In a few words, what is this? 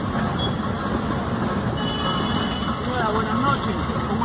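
traffic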